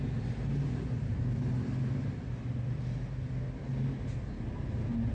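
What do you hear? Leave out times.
Steady low rumble of a running engine or motor.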